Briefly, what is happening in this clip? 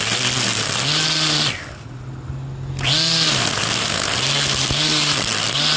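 Battery-powered grass trimmer, converted to spin plastic nylon cutting line, running and cutting grass.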